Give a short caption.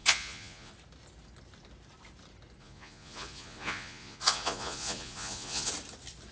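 Gloved hands handling and fitting a spin-on fuel filter: scattered clicks, taps and rubbing.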